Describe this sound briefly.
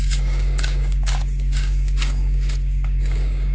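Tongue-and-groove pliers turning a PVC screw cap loose on a plastic filter tube: a run of irregular sharp clicks and creaks from the plastic threads and the pliers' jaws. A steady low hum runs underneath.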